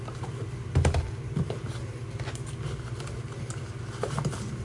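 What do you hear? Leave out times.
Steady low room hum with a few short handling clicks and knocks.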